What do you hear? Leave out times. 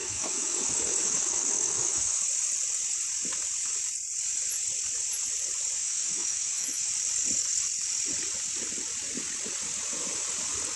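A steady, high-pitched chorus of night insects, with faint higher chirps over it and scattered low knocks and crunches underneath.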